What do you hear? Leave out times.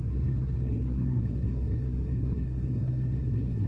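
Car engine running steadily, heard from inside the cabin as a low, even hum.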